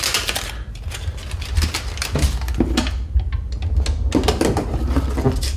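Aluminium foil tape crinkling and crackling as its backing is peeled off and it is pressed and smoothed by hand around a sheet-metal duct elbow. It makes a run of small ticks and crackles, densest in the first second and again about four and a half seconds in.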